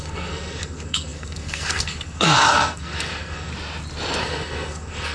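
A man's short grunt or exhale, falling in pitch, about two seconds in, over a steady low rumble and a few faint clicks.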